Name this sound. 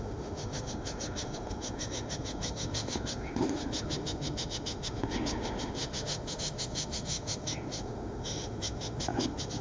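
sharpening stone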